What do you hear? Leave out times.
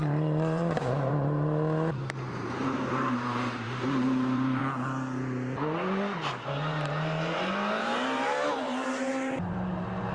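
Subaru Impreza rally cars' turbocharged flat-four engines at full race pace, revving up through the gears and dropping off into corners again and again, with a few short sharp cracks along the way. The sound changes abruptly a few times as it moves from one car's run to the next.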